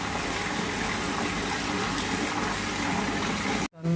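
Steady splashing of a pump-fed water jet falling into a pond. Near the end the sound cuts off abruptly and a brief, loud, steady low hum follows.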